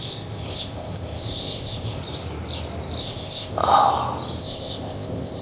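Small birds chirping repeatedly over a steady low background hum, with one short scuffing noise about three and a half seconds in.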